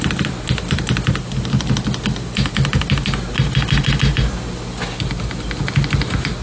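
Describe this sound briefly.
Keystrokes on a custom mechanical keyboard's stabilized keys (spacebar, shift, enter and backspace), their stabilizers freshly lubricated.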